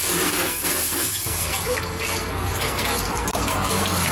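Water poured from a plastic tub over a small dog standing in a paddling pool, trickling and splashing into the pool water, growing steady about one and a half seconds in.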